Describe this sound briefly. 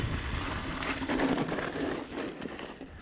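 Cannondale Jekyll mountain bike descending loose, rocky singletrack: tyres crunching over dirt and stones, with frequent knocks and rattles from the bike over rough ground and wind buffeting the microphone.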